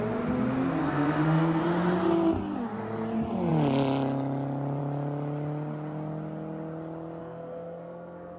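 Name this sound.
car exhaust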